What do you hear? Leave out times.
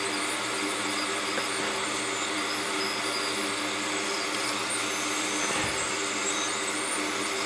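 Hot air rework station blowing a steady hiss with a faint fan hum, turned up to more heat than usual while it heats a burnt chip on a circuit board that is not yet loosening.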